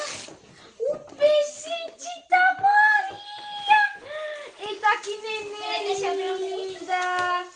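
Excited children's and adults' voices: short high-pitched exclamations and one long held, sung-like note near the end. Plastic gift wrap crinkles in the first moment as a present is unwrapped.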